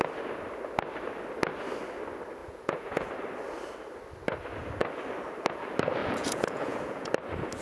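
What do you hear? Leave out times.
Professional aerial fireworks display.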